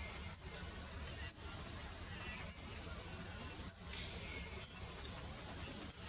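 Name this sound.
insects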